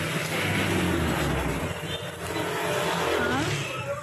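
A motor vehicle's engine rumbling as it passes, loudest about one and a half seconds in, then fading.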